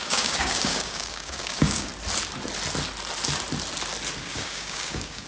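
Packaging crinkling and rustling as a mail-order plant is unwrapped from its box, with a sharper crackle about one and a half seconds in.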